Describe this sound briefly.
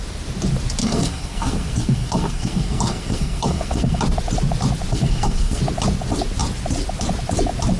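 GAZ-24 Volga engine running just after a cold start at −19 °C, heard faintly as a fast, uneven run of light ticks over a low rumble.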